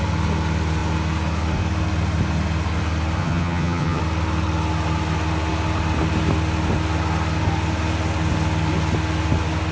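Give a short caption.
Pontoon boat's engine running steadily under way, a low even drone with a few light knocks.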